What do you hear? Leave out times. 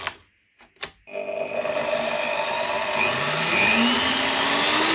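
A few clicks of handling.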